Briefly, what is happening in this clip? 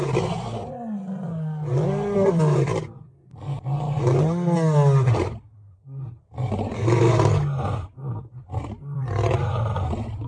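Male lion roaring.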